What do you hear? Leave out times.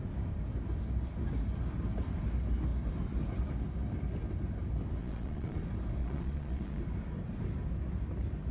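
Freight train of tank cars and covered hopper cars rolling past at a steady speed: a steady low rumble of steel wheels on rail, with scattered wheel clacks.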